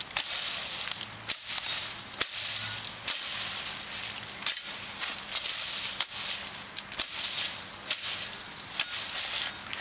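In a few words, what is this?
machete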